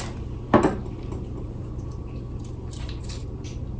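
Foil-paper wrapper of a shortening stick crinkling as it is handled and peeled back, with two soft knocks in the first second and faint scattered crinkles later.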